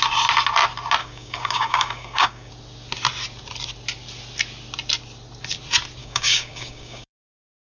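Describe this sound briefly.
Resin badges tapped down on a hard tabletop and a strip of paper masking tape pulled, torn and pressed down, heard as a run of irregular scratches, scrapes and light clicks.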